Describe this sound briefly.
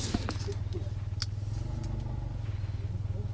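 A tape measure being pulled out and laid along a fish.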